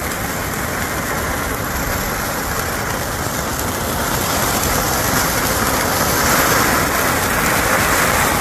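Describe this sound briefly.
'Apple' Diwali firecracker burning with a continuous hissing rush.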